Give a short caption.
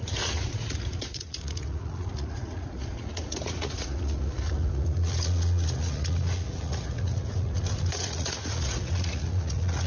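Someone pushing through dense brush: leaves and branches rustling, with many sharp twig snaps and crunches of dry sticks and dead vegetation.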